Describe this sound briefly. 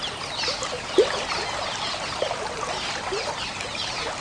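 Swift river current gurgling and splashing against a concrete wall, a steady wash of moving water full of small trickling splashes.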